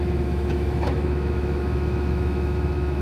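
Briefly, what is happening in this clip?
2015 Takeuchi TB260 mini excavator's diesel engine running steadily with a steady whine while the boom, arm and bucket are worked. Several sharp clanks come through.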